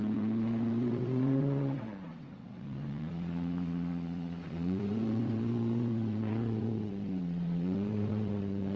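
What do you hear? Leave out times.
Honda Ridgeline's 3.5-litre V6 revving up and down repeatedly under load on a steep rutted hill climb.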